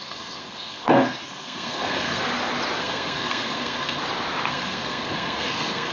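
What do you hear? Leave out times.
A cup set down on a wooden table.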